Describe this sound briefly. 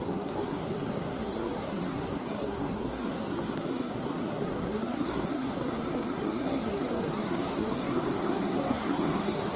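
Engines of wooden fishing boats running steadily, a low hum with a faint constant tone, over the wash of breaking surf.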